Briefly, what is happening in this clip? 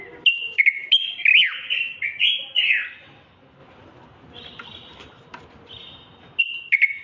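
Bulbul singing: two bursts of quick, fluty warbled phrases with sliding notes.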